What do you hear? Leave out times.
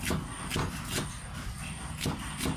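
Cleaver chopping leafy greens on a round wooden chopping board.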